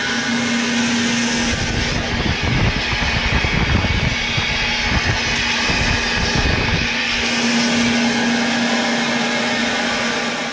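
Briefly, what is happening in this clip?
CompAir Hydrovane 715C rotary vane air compressor running with its outlet open to the air and no tank fitted, so it builds no pressure: a steady hum under a strong rush of air from the open pipe.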